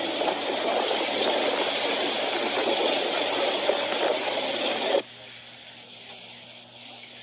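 Loud, steady rush of wind and choppy canal water, with motorboats under way. It cuts off abruptly about five seconds in, leaving a faint hiss.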